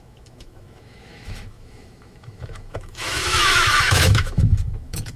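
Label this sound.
cordless drill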